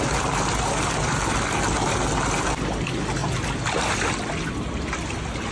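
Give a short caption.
Water trickling and churning in a tub crowded with live fish thrashing.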